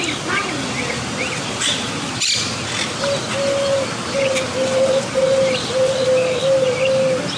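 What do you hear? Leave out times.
Wild monk parakeets chattering in quick runs of short high chirps.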